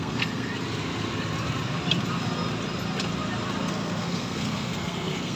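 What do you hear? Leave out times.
Road and traffic noise heard from inside a moving electric tricycle on a wet street: steady tyre and road noise with scattered light clicks and rattles.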